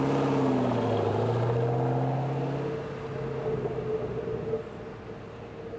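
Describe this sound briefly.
Supercharged V8 of a 2010 Ford Mustang Shelby GT500 revving hard under acceleration.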